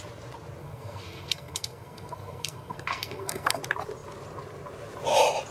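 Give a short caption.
Light rustling and scattered small clicks close to the microphone.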